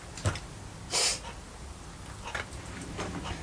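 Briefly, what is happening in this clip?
Scattered light clicks and knocks of things handled on a workbench as a ceramic coffee mug is picked up.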